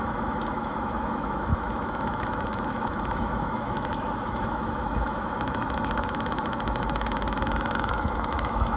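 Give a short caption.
Underwater hydrophone audio played through a small portable speaker: a steady engine drone.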